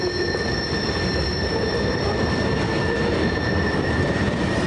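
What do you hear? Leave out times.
A CSX freight train's covered hoppers and tank cars rolling past: steady rumble of wheels on rail.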